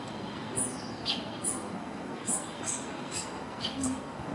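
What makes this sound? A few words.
bird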